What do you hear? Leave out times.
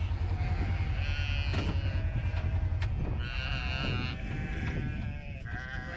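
A flock of hungry sheep bleating, many calls overlapping, over a steady low rumble.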